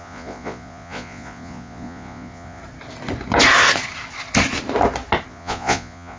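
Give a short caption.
Pages of a glossy album photo book being handled and turned: faint soft taps.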